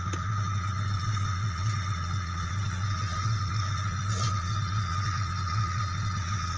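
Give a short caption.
Automatic geomembrane welding machine running as it travels along a seam, heat-welding the overlap of two 1 mm geomembrane sheets: a steady low motor hum with a thin, constant high whine.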